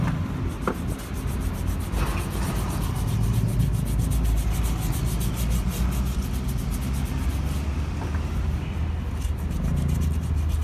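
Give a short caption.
Hand sanding of hardened filler on an aluminum car wheel with 80-grit sandpaper, a rough rubbing scrape.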